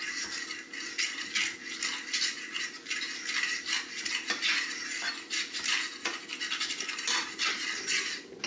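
A fork stirring and scraping in a metal skillet of melted seasoned butter: a quick, busy run of clinks and scrapes against the pan, with a few sharper knocks near the end.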